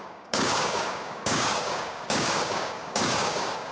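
Four gunshots, about a second apart, each with a long echo fading away before the next.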